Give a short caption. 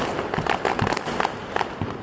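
Fireworks and firecrackers going off all around.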